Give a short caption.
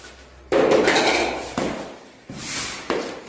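Hammer knocking laminate flooring planks together to close their joints.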